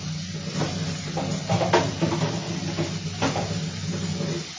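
Thick curry sauce simmering in a pan, bubbling and popping several times over a steady low hum that cuts off near the end.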